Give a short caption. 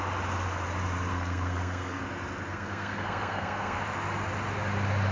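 Road traffic on a wet, slushy road: a steady rush of tyres from cars passing.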